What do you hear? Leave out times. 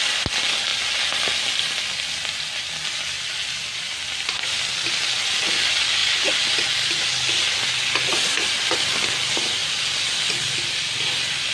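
Sliced onion, garlic, ginger and peppers sizzling in hot oil in an aluminium wok, a steady hiss that starts the moment they hit the oil. A spatula clicks and scrapes against the pan as they are stirred.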